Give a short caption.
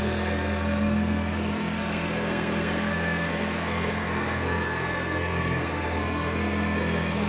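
1960 Hoover Convertible Model 31 upright vacuum cleaner running steadily while vacuuming: an even motor hum with a rush of air and a faint high whine over it.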